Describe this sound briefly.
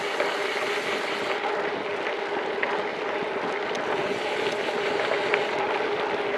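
Gravel bike rolling fast downhill on a dirt road: steady tyre noise on the gravel with a continuous buzzing hum and wind on the microphone, and scattered small ticks of grit against the bike.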